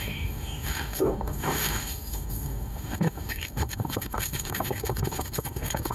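Fingers mashing and squeezing boiled potato with chopped onion in a bowl: soft, irregular squishing and small clicks, sparse at first and busier from about halfway through.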